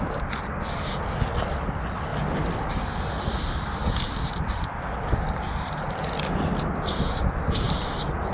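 Aerosol spray-paint can hissing in several short bursts as paint is sprayed onto a metal pipe, with one longer spray about two and a half seconds in. A steady low rumble runs underneath.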